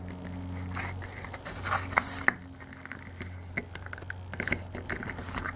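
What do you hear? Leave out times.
Plastic action figure being worked onto its plastic display base by hand.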